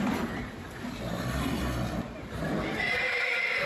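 A horse whinnying, the call coming in the last second or so.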